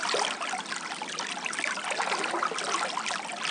Lithuania, Utena, brooklet
little brook, still unfrozen